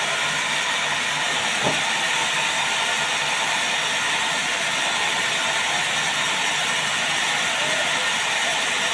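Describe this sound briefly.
Vertical band sawmill running steadily, its band blade and drive giving a constant mechanical whine and hiss.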